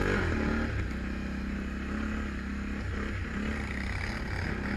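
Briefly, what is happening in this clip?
Can-Am Renegade 1000 ATV's V-twin engine running under throttle while riding on snow.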